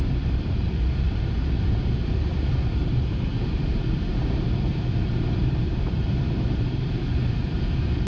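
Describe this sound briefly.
Steady low rumble of a car driving along a highway at road speed: engine and tyre noise.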